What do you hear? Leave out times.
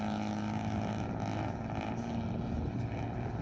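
Nissan coach's diesel engine pulling under load.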